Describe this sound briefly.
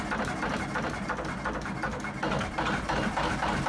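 1942 Kelvin K2 two-cylinder, 8¼-litre diesel engine running with a slow, even beat from its firing strokes.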